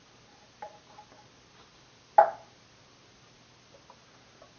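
Silicone spatula scraping out the inside of a metal food can, with soft scrapes and small clicks, and one sharp knock a little past halfway through.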